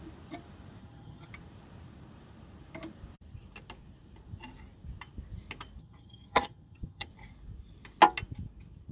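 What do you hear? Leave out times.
Steel wrenches clicking and clinking on the centre bolt of a three-arm harmonic balancer puller as the bolt is turned bit by bit to draw the crankshaft pulley off. Irregular light metal ticks, with a few louder knocks scattered through.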